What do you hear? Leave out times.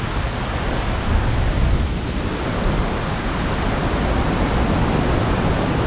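Steady rushing of a waterfall in heavy flow, mixed with wind buffeting the microphone.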